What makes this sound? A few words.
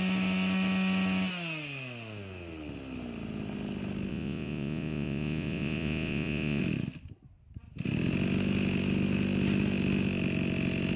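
brush cutter engine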